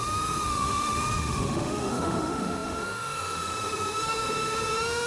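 FPV quadcopter's brushless motors whining at a steady high pitch that dips slightly and then climbs slowly through the second half as the throttle changes, over a low rush of wind.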